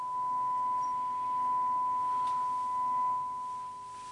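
A valve radio's loudspeaker sounds a steady, pure test tone: the signal generator's modulation tone, received on long wave at 150 kHz while the radio's alignment is checked.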